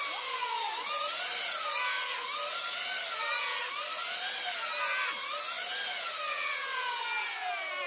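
Sur-Ron electric dirt bike's drivetrain whining as the rear wheel spins free, the pitch rising and falling with repeated throttle blips, then winding down near the end. The noise is the 420 chain and the first- and second-stage reduction.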